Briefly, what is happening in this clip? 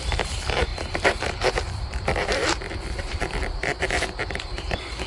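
Footsteps and rustling on dry grass and dirt, short irregular crunches over a low steady rumble.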